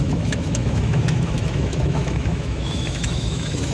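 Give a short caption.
A car driving over a rough road.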